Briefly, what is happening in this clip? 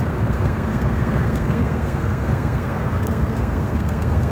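Steady low rumbling outdoor background noise.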